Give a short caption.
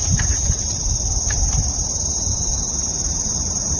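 Steady high-pitched chorus of insects, with a few faint clicks.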